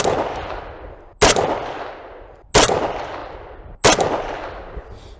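AK-pattern rifle in 7.62x39 firing four aimed single shots, about 1.3 seconds apart, each followed by a long echoing decay: part of a five-shot group fired after the dust cover was removed and refitted, to check whether the point of impact shifts.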